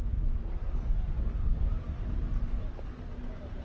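A steady low rumble with indistinct voices of people nearby.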